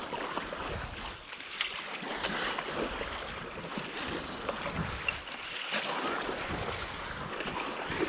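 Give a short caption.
Choppy water splashing and sloshing against a stand-up paddleboard, in irregular surges, with gusts of wind rumbling on the microphone.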